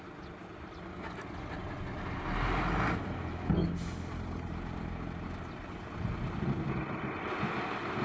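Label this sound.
dump truck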